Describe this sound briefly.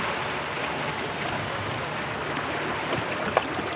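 Steady rushing of sea surf along a rocky shore.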